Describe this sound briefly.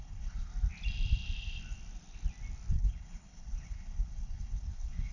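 Outdoor evening ambience: gusty wind buffeting the microphone in low rumbles, with short scattered bird calls above it.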